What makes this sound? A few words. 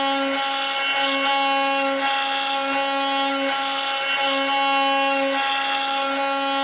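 CNC router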